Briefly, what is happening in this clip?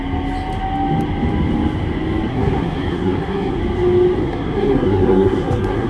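A JR 701 series electric train's MT65 traction motors whining inside the passenger car, the pitch climbing steadily as the train accelerates.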